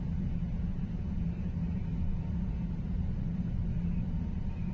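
Steady low rumble of background noise on an airport apron, with no clear events in it.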